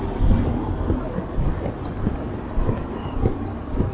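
Street traffic passing close by: an auto-rickshaw's small engine running beside the listener, then motorcycles riding past, with a low steady rumble and the regular thud of walking footsteps.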